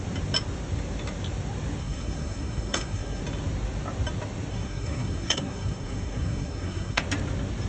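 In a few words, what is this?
wrench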